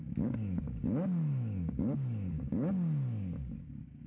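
Kawasaki inline-four sportbike with an aftermarket Akrapovič exhaust, revved in four quick throttle blips that each climb and fall back, then dropping back toward idle near the end.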